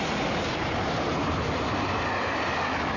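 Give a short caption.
Container freight train running through a station at speed: a steady rush and clatter of wagons and wheels.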